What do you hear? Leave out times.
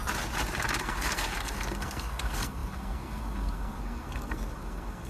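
A person chewing seasoned French fries close to the microphone.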